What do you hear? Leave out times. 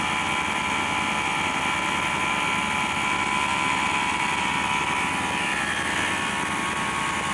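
Dynaplug Mini 12-volt air compressor, wired to a motorcycle battery, running steadily with a high whine as it pumps up a motorcycle tyre.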